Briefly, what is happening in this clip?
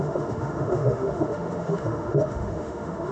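Scuba diver breathing through a regulator underwater.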